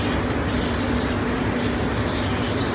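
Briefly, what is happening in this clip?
Fabric laser cutting machine running while its gantry head cuts around printed shapes: a steady machine hum and hiss.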